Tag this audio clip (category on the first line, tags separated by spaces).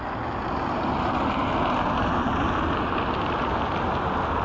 Soundscapes > Urban
car traffic vehicle